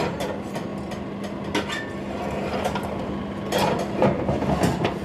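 Metal spatula scraping and clinking against a wire oven rack while a pizza is slid onto a wooden board, with scattered knocks and clicks over a steady low hum.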